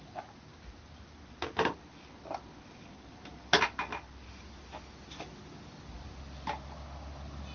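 Scattered light clicks and knocks of a plastic laundry basket and other things being handled on a concrete floor, the loudest a sharp knock about four seconds in. A cat starts to meow right at the end.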